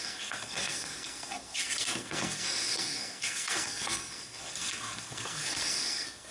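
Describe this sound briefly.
Paper pages of a large picture book being turned one after another by hand.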